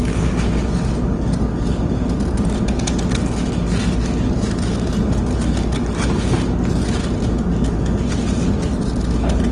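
Scissors cutting slowly through folded paper: faint small snips and paper rustle over a low steady hum.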